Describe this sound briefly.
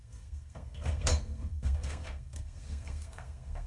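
Kittens playing with a plastic Catit track-ball toy: irregular clicks, knocks and rattles as the ball rolls around its circular track and is batted.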